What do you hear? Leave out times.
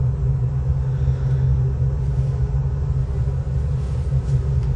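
Steady, loud low rumble with a faint hum above it, unbroken throughout.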